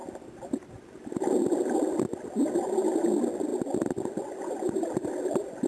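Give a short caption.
Underwater noise picked up by a submerged camera.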